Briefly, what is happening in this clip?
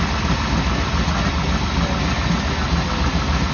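Supercharged 598 cubic-inch V8 engine idling steadily, loud and even, with no revving.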